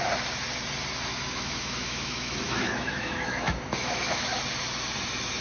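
Carpet-cleaning hot-water extraction with a stair tool: the extractor's vacuum draws steadily through the wand. About two and a half seconds in, the spray hisses for about a second and ends with a short knock.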